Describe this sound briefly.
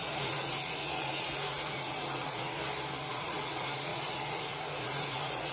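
Electric sheep-shearing handpiece running steadily with a constant hum while its cutter clips through a sheep's fleece.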